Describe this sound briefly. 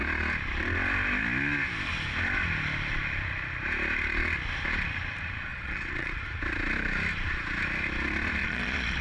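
Honda CRF four-stroke motocross bike engine heard from an onboard camera, revving up and dropping back over and over as the rider accelerates and shifts along a dirt track, with rattling from the bike.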